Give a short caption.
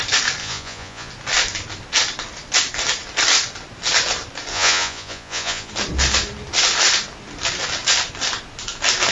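A 5x5 speed cube being turned fast by hand: faint plastic clicking and clacking of layer turns in quick runs broken by short pauses.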